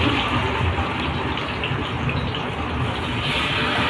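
Hot oil sizzling steadily in woks as peyek (anchovy-and-peanut fritters) and tofu deep-fry, getting louder about three and a half seconds in.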